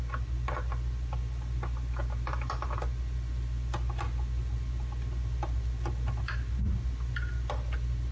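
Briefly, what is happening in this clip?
Hand screwdriver turning out screws from the plastic bottom of a Sony XDR-F1 HD radio: irregular small clicks and ticks of the tool.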